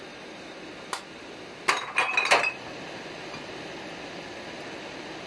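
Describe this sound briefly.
One light clink.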